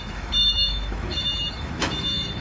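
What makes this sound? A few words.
reversing beeper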